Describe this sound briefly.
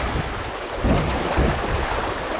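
River water rushing over shallow riffles around a kayak.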